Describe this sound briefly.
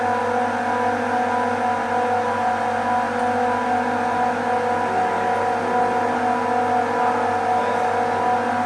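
Rack of industrial refrigeration screw compressors running: a loud, steady drone with several fixed tones.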